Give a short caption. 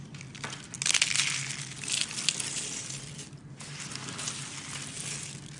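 Dry soap curls crushed and crumbled by hand.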